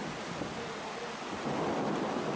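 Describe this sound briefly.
Thunder rolling over steady rain.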